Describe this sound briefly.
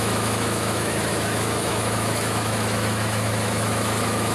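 Esteban 9-in-1 multi-purpose chopper/shredder running steadily under load, shredding green plant material: a constant loud machine hum with a grinding hiss over it.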